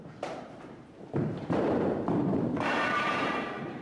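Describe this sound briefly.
Indistinct voices in a large hall, with scattered thumps and knocks throughout.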